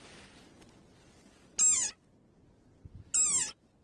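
Desert rain frog giving two short, high-pitched squeaks about a second and a half apart, each wavering and falling in pitch: its defensive distress call. A soft hiss comes before them in the first second.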